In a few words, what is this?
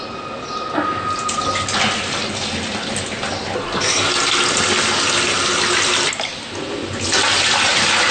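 pouring water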